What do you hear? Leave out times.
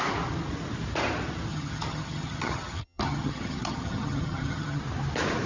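Fastballs smacking into a catcher's mitt.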